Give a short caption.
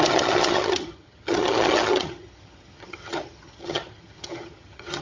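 Electric sewing machine stitching a seam.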